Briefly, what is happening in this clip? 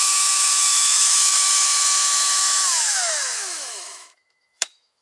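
Ryobi 40V HP brushless cordless chainsaw spinning its chain with no load.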